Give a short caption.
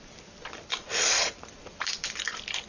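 Close-miked eating of cooked snow crab meat: chewing and wet mouth clicks.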